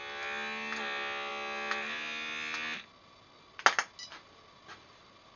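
Small electric air pump of a scale RC air-ride suspension buzzing steadily for about three seconds, then cutting off. A few light clicks follow, with a sharper click near the end.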